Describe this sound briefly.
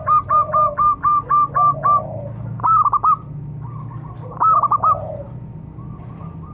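Zebra dove (perkutut) calling.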